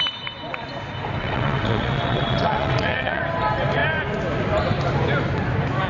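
The din of a large indoor volleyball tournament hall: many voices from across the courts, with scattered volleyball bounces and short squeaks of shoes on the sport court.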